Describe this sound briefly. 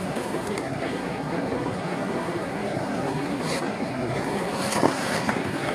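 Steady rush of river water.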